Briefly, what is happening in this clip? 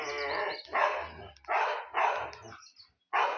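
Golden retriever and Labrador barking in rapid runs at a cat up on the roof.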